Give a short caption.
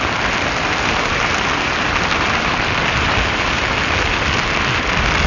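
Slabby pahoehoe lava flow front crackling and scraping as its crust breaks and slabs are dragged over cooled older lava, a dense rain-like crackle.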